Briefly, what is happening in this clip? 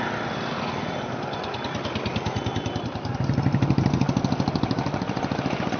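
Street traffic with vehicle engines running.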